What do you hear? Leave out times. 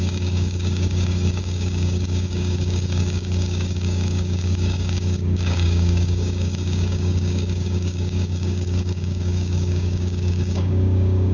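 Self-shielded flux-core arc welding with Lincoln Innershield NR-305 5/64" wire at about 28 volts: a steady crackling, sizzling arc, over a constant low engine hum from the diesel engine-drive welder.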